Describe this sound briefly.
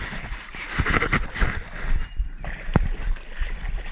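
Creek water sloshing and splashing as someone moves through it, with scattered light knocks and clicks.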